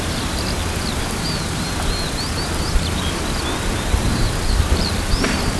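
Small birds chirping faintly, a scatter of short high chirps several times a second, over a low steady rumble.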